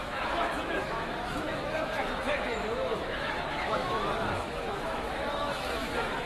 台北魚類批發市場, Taipei City - Fish wholesale market
Walking in the Fish wholesale market, Traffic sound
Wanhua District, 萬大路533號, 6 May 2017